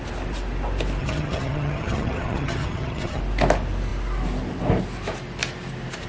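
Folded tissue rubbed and dabbed over wet watercolour paper to lift off paint from a fresh wash: a soft, steady scuffing with a low rumble from the table and a few sharper taps, the loudest two about midway.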